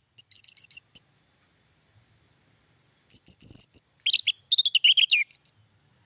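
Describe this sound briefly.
Orange-headed thrush singing.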